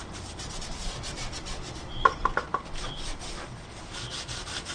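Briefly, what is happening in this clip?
Microfiber cloth rubbing back and forth over the car's painted body panel around the taillight opening, wiping off sprayed-on cleaner.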